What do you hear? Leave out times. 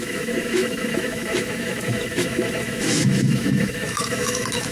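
Close-miked chewing of crisp Japanese pickles (tsukemono).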